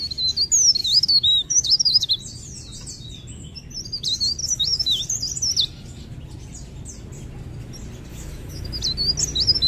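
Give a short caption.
A blerengan (cikrak daun) songbird singing in full voice.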